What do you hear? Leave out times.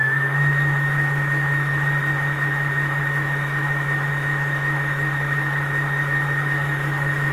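Electric kitchen mixer's motor running while it beats a cheesecake filling.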